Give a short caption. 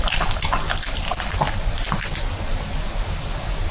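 A Pomeranian chewing a crispy-coated chicken cheese cutlet.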